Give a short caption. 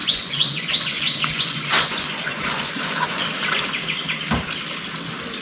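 Forest ambience.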